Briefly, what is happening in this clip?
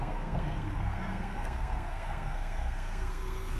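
Street traffic.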